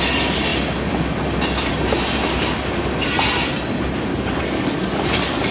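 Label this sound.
train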